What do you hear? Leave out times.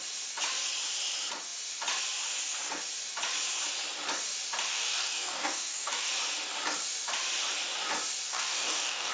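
Homemade single-cylinder compressed-air engine running.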